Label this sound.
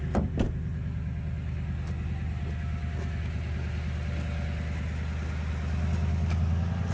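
truck engine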